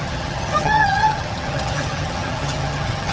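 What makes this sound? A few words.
dog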